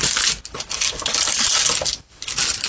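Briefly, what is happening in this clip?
Crinkling and rustling of crafting materials being handled and rummaged through, in irregular bursts with short silent gaps between them.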